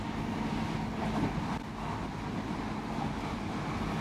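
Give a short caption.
Interior running noise of an X10 electric commuter train travelling at speed: a steady rumble of wheels on rail with a low hum.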